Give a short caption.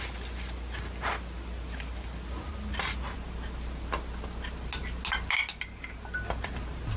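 Food-prep handling sounds: wooden chopsticks and a wooden spoon tapping and scraping on bread and a wooden cutting board, in scattered light clicks.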